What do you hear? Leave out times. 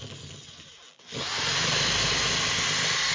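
Cordless drill faintly whirring as it drills out the rivets of a plastic-cased circuit breaker, running in several stretches that each start abruptly and end in a falling whine as the motor winds down.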